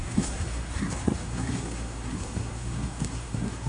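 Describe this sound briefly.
Hoofbeats of a ridden horse on the sand footing of an arena.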